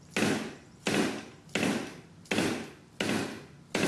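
Soft-face mallet striking a greased lead sinker on the muzzle of a rifle barrel, six even taps about one every 0.7 s. Each tap drives the soft lead slug into the bore so it compresses into the rifling, for slugging the bore to measure groove diameter.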